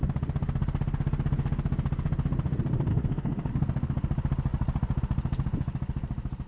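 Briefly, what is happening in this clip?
Small motorcycle engine running while the bike is ridden, its pitch rising and falling with the throttle.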